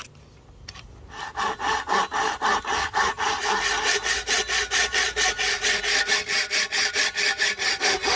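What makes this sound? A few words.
hand saw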